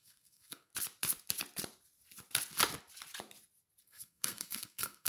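A deck of oracle cards being hand-shuffled: papery slaps and rustles of the cards in several short runs with brief pauses between them.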